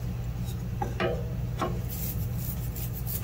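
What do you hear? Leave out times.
Wooden slotted spatula stirring a thin sauce in a metal saucepan.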